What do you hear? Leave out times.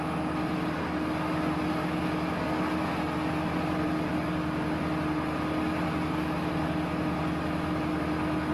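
Motor glider's piston engine and propeller droning steadily in flight, heard inside the cockpit with a constant rush of airflow.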